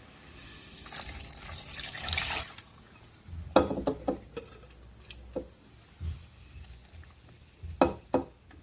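Beer poured from a can into a glass blender jar, a fizzing pour lasting about a second and a half, followed by scattered light knocks and clicks of the jar and can being handled, with a few sharper knocks near the end.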